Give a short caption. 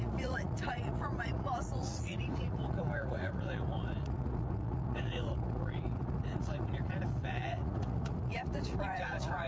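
Steady road and engine rumble inside a moving car's cabin, with voices talking over it.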